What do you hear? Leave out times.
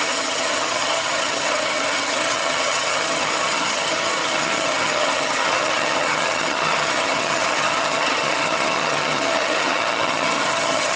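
Circa-1948 Gorton 8-1/2D vertical milling machine running.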